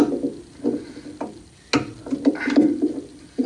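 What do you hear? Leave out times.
Irregular clicks, knocks and short clatters of small carburettor parts and hand tools being handled and set down on a workbench.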